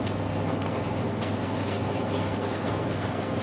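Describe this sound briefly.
Steady hum of a kitchen appliance's fan motor, with faint light rustles and clicks from bacon being picked apart by hand.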